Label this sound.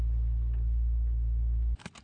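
microphone noise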